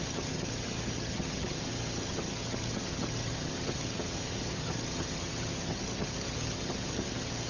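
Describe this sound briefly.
Steady hiss with a low electrical hum and its overtones, the background noise of an old VHS tape transfer with no programme sound, with faint ticks scattered through.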